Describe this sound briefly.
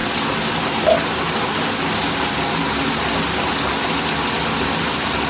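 Shower running: a steady hiss of water spraying from the shower head.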